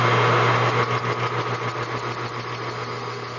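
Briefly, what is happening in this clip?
Machine tool motor running steadily while the cutter takes a light cut.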